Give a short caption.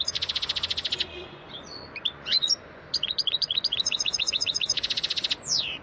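European goldfinch singing.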